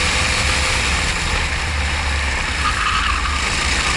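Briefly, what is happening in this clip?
Racing kart engine running at speed, its pitch repeatedly rising and falling, over a constant heavy low rumble.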